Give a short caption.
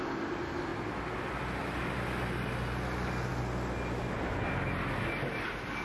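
ND55 diesel locomotive working under load as it hauls a train of oil tank wagons: a steady, loud low engine drone with rumble.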